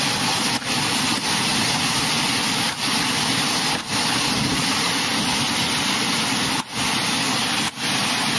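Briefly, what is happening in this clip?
Floodwater rushing steadily down a concrete drainage channel, a continuous churning wash of water with a few brief dropouts.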